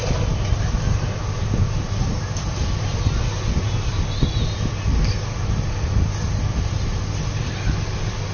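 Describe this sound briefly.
Steady low rumble of background noise, with a few faint clicks.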